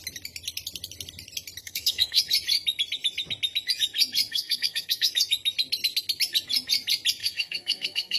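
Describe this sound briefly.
A lovebird's long 'ngekek' chatter: a very fast, unbroken stream of high-pitched notes.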